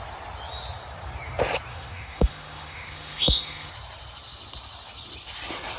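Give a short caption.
Rural outdoor ambience: a few faint bird chirps and a steady high-pitched insect buzz.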